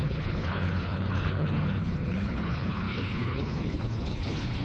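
Loud, steady drone of engines running, with no break.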